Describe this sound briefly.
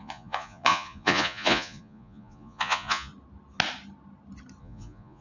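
Hard plastic clicking and rattling of a Pxton C1 walkie-talkie's back cover and battery being handled and fitted.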